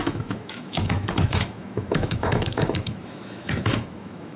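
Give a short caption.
Computer keyboard being typed on: quick runs of keystroke clicks with short pauses between them, as commands are entered.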